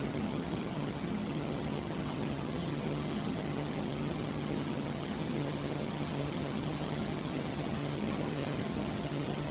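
Steady rush of a rocky mountain stream flowing over stones.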